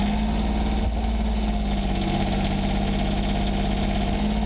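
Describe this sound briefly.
Massey Ferguson 1020 compact tractor's three-cylinder diesel engine running steadily.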